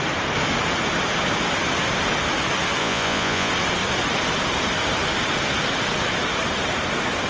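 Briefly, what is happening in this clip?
Steady rush of a small waterfall cascading over boulders into a shallow pool.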